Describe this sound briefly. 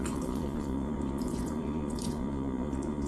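A person chewing food close to the microphone, with scattered wet mouth clicks, over a steady low hum.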